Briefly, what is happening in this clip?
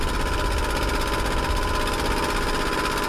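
Kubota RT120 two-wheel tractor's single-cylinder diesel engine chugging steadily under load, pulling a loaded trailer through deep mud.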